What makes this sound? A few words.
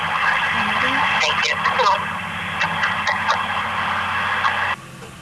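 voice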